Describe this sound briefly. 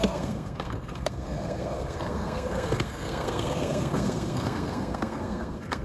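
Skateboard wheels rolling over a concrete skatepark bowl.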